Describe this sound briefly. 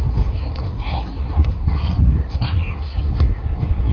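Hoofbeats of a Shire horse moving under a rider, over a steady low rumble.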